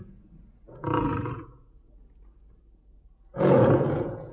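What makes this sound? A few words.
big cat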